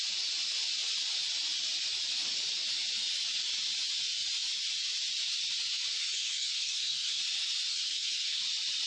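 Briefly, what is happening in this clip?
Three-head CNC nesting router machining a wood panel.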